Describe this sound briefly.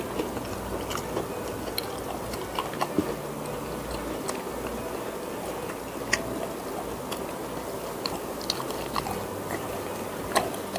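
Close-up eating sounds of a person chewing and biting into a soft chicken burger bun, with many small wet mouth clicks and smacks scattered throughout.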